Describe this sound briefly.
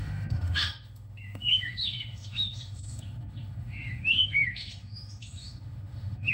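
Cape robin-chat singing.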